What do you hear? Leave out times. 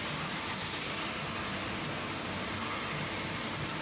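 Steady hum of running workshop machinery with faint steady tones.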